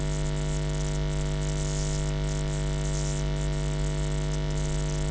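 Steady electrical hum with a layer of hiss, unchanging throughout, with no other sound on top.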